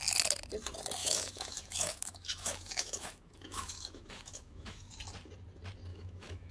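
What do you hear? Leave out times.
Child biting and crunching crisp snack chips.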